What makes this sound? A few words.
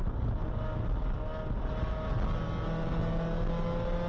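car engine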